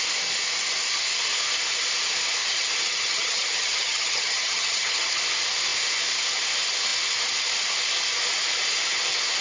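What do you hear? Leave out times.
Countertop blender running steadily at speed, grinding a dry mix of seeds (sesame, pumpkin, dill, linseed) and powder in its plastic jar.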